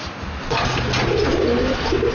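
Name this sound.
pigeon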